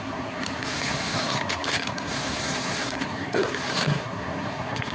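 Plastic chips packet crinkling as it is handled, with several sharp clicks and taps from the thin metal rods against it; the loudest click comes a little after four seconds in.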